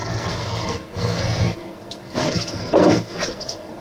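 Craft knife blade scoring lines into wood along a metal ruler: a few soft scraping strokes, then a louder knock about three seconds in.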